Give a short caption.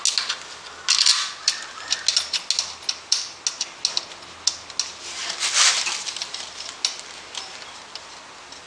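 Irregular small metallic clicks, taps and scrapes of bolts and spacers being fitted by hand to a plastic radiator cooling fan and water pump pulley.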